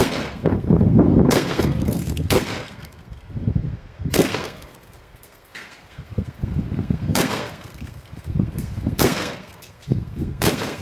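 AR-15 rifle firing about seven single shots, spaced one to three seconds apart, into a porcelain toilet.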